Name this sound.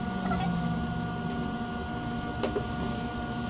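machine hum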